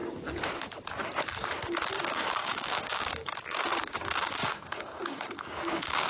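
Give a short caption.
Stickerless plastic speed cube being turned through a fast run of moves, its layers giving quick, irregular clicks and clacks. This is the algorithm for the yellow cross on the last layer being done.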